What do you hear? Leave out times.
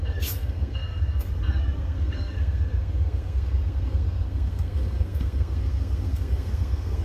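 Amtrak GE P42DC diesel locomotives pulling past slowly, a heavy steady engine rumble.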